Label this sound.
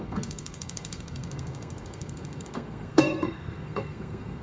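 gas stove igniter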